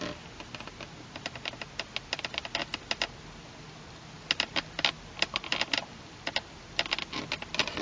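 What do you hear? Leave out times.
Foam takeout clamshell containers creaking and clicking as they are held up and shifted in the hands, in several quick clusters of short, sharp clicks.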